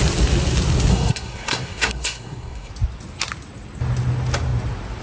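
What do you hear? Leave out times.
Hands-on grilling sounds: a brief sizzle-like hiss as the raw steak goes onto the hot grill grate.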